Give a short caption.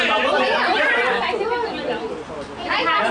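Several people talking over one another in a room.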